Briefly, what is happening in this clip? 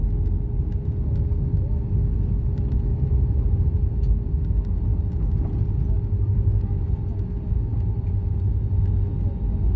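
Jet airliner rolling along the runway after touchdown, heard inside the cabin: a loud, steady low rumble with a faint steady hum over it.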